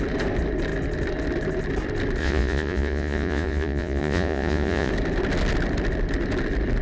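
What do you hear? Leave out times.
Polaris RZR side-by-side's engine running steadily while driving a rough trail, its pitch wavering slightly with the throttle.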